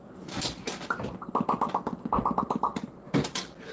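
A man swallowing a handful of pills: a few sharp clicks, and in the middle a fast run of wet mouth and throat pulses that sound like gargling.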